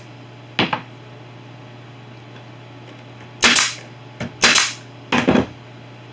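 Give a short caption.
Pneumatic brad nailer firing 1.5-inch brad nails into a glued plywood bracket.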